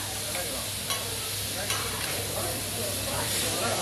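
Meat and vegetables sizzling on a large round solid-iron Mongolian barbecue griddle as a cook stir-fries them with flat metal spatulas. The sizzle is steady, with irregular scrapes and taps of the spatula blades on the iron.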